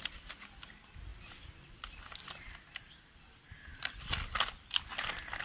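Knife scraping and cutting a large fish on a plastic sack: faint, irregular scrapes and clicks, busiest about four seconds in.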